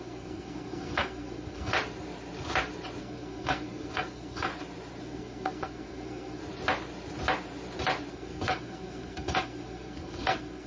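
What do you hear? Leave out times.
Kitchen knife slicing an onion on a plastic cutting board: sharp knocks of the blade striking the board.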